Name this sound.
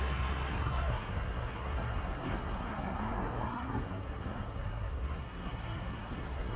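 traffic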